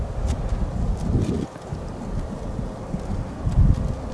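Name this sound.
wind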